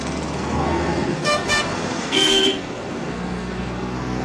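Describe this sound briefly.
Busy city street traffic.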